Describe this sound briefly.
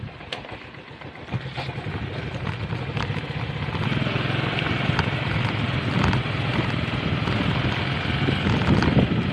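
Motorcycle running along a rough dirt track, its engine and road noise steady, with frequent knocks and rattles from the bumps.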